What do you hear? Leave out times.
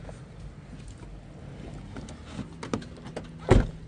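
Vehicle engine idling quietly with a low steady hum.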